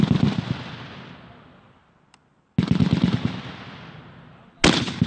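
M2 .50-calibre heavy machine gun firing three short bursts of about five to seven rounds each, each burst rolling away in echo. The third burst opens with an especially loud shot near the end.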